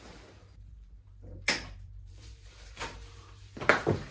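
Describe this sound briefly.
Plastic packaging pulled off and crumpled by hand: an irregular run of sharp crinkles and rustles.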